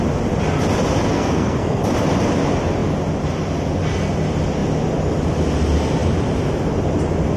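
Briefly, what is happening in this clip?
Loud, steady mechanical noise of a building construction site among steel rebar cages.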